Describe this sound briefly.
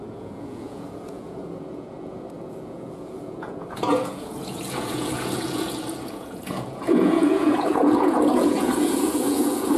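INAX (LIXIL) toilet flushing.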